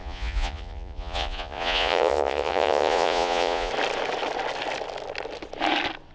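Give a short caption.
Dry dog kibble poured from a plastic scoop into a rubber feed pan.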